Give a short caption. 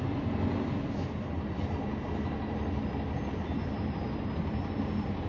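Interior sound of a 2011 NABI 40-SFW transit bus with a Cummins ISL9 diesel engine, running steadily under way.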